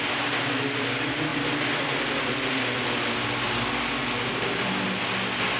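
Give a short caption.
Large 1:5 scale Vario Bell 430 radio-controlled helicopter in flight: its turbine and main rotor make a steady, even hiss over a low drone.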